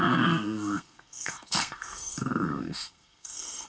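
Dog growling at another dog in play: a long wavering growl that stops about a second in, a sharp click, then a second, shorter growl.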